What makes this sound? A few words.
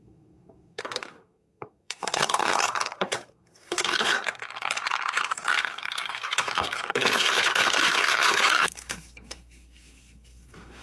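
packaging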